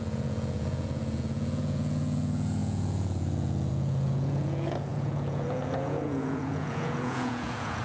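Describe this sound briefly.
Car engine and exhaust running loud as a car drives past, holding a steady note.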